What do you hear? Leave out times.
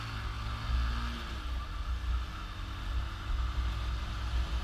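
Motorcycle riding through city traffic: steady wind rumble on the microphone over engine and road noise.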